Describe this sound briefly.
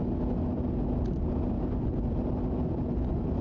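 Inside the cabin of a Mazda RX-8 cruising on the motorway: steady tyre and road rushing noise with the rotary engine's hum.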